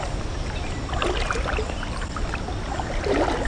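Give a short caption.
Creek water splashing and sloshing now and then in short, irregular bouts.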